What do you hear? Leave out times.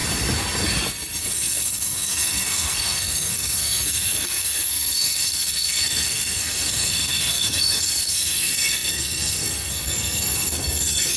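Freight train cars rolling past, their steel wheels squealing against the rails: several high-pitched squeals that come and go over a steady rumble of wheels on track.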